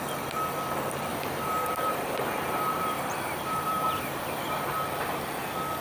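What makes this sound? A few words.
reversing alarm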